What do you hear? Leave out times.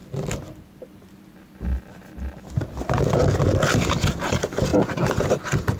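Crinkling wrappers and cardboard tearing and scraping as a trading-card blaster box is opened and its packs handled. The noise comes in bursts.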